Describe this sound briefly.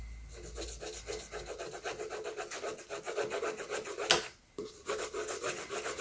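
Blue coloured pencil shading on sketchbook paper: scratchy, rubbing strokes with several brief pauses.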